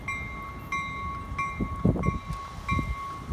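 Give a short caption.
Train air horn sounding three long blasts.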